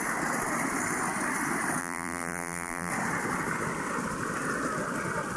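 Small shallow stream running over stones and water plants, making a steady, even rushing noise close to the microphone.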